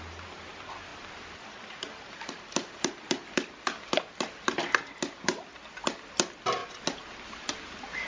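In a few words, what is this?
knocking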